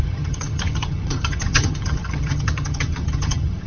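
Typing on a computer keyboard: a quick, uneven run of key clicks that stops about three and a half seconds in.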